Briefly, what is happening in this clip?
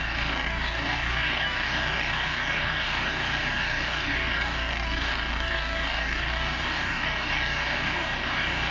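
Telescopic handler's diesel engine running steadily at idle.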